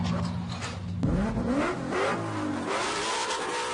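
Car engine running low and steady, then revved hard from about a second in, its pitch rising in several sweeps.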